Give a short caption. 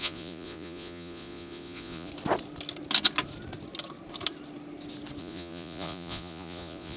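Small clicks, taps and rustles of tools and a workpiece being handled on a workbench, over a faint steady hum.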